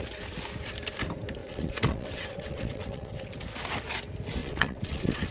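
Aluminium foil crinkling and rustling as it is pulled off by gloved hands, with a few sharper crackles, over a low rumble of wind on the microphone.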